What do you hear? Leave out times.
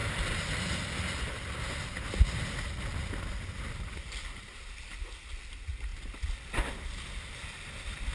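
Wind buffeting a head-mounted GoPro's microphone over water rushing and splashing against a windsurf board sailing through chop, with an occasional sharp slap.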